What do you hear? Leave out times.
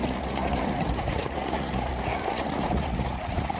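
Wind buffeting the microphone over a steady rumble of tyres rolling on gravel as a motorcycle is towed behind a car.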